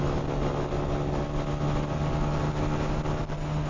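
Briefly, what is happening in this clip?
Honda CG 125's single-cylinder OHV four-stroke engine running at a steady cruising speed, with wind rumbling on the microphone.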